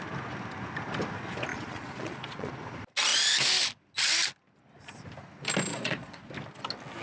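Scraping as a small blade chips out a wooden plug over a screw. Then come two short bursts of a cordless drill-driver backing the screw out, and a few sharp knocks.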